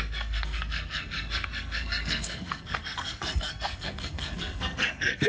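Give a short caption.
Laughter: a long run of quick, repeated giggling.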